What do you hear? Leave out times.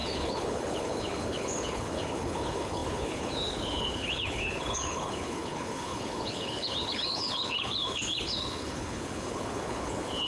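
Countryside ambience.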